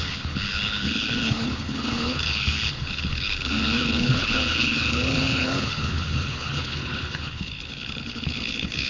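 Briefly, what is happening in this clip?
2014 KTM XC-W 250 two-stroke dirt bike engine, heard close from on board, revving up and falling back again and again as it is ridden along a rough trail, with knocks and rattles from the bike over the bumps.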